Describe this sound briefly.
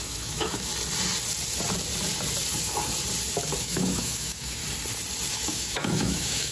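Shredded chicken sizzling as it sautés in oil in a metal pot, with a wooden spoon stirring and scraping it against the pot at irregular intervals over the steady sizzle.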